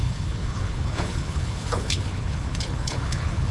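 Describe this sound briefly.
Steady low rumble of street traffic, with scattered sharp clicks of metal tongs working food on a charcoal grill.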